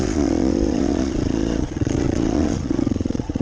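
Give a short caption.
Dirt bike engine heard from the rider's helmet, revving up and down in uneven bursts with clatter as the bike works over rough, rocky trail.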